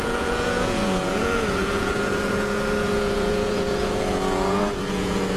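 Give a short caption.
A 2001 Suzuki GSX-R1000's inline-four engine heard from the rider's own bike.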